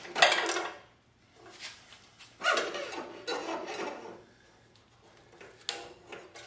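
Motorcycle front fork tube being worked down out of its triple clamps: two long stretches of metal scraping and rubbing, then a sharp click near the end with a few lighter ticks.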